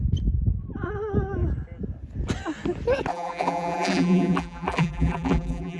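Skateboard wheels rolling on a skatepark ramp, with several sharp clacks of the board, the loudest about half a second before the end.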